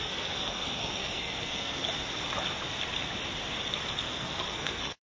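Seawater sloshing and lapping around a camera held at the surface of the sea, under a steady hiss with a few faint ticks. It cuts off suddenly near the end.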